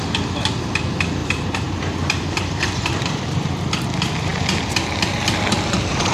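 Steady low rumble of an idling engine, with many short, sharp high clicks at irregular intervals.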